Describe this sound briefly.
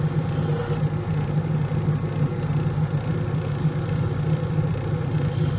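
Grizzly wood lathe running with a steady hum while a hand-held turning tool cuts the spinning wooden blank.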